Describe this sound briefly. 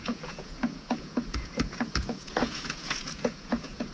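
Chickens foraging close by.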